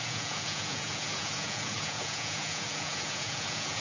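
Onions frying in hot oil in a kadai, a steady sizzling hiss with faint crackles.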